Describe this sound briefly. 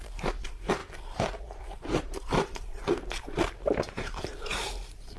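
Ice being bitten and chewed: a dense, continuous run of sharp crunches.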